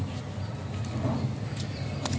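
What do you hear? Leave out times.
Crinkling and crackling of a lollipop's wrapper as fingers handle and peel it.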